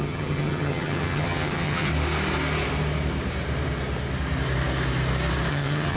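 A motor vehicle's engine, swelling to its loudest about two seconds in and then easing off to a steady low hum.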